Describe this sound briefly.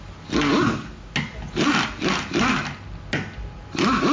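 Impact wrench (rattle gun) running the wheel nuts onto a car's front wheel, in several short bursts, its motor whine rising and falling with each one.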